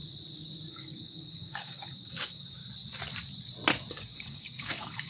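Steady high-pitched insect chorus, like crickets, running without a break, with a few sharp clicks and knocks scattered through it, the clearest about two and a half, four and five seconds in.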